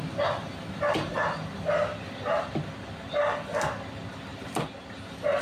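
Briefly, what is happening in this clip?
A dog barking in short, repeated yips, mixed with sharp knocks from a large knife chopping carrots on a cutting board.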